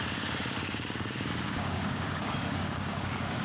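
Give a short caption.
ATV engines running steadily, mixed with people talking.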